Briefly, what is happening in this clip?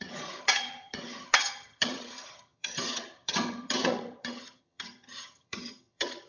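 Two flat steel spatulas chopping and scraping freezing orange soda on the cold steel plate of an ice-cream-roll pan.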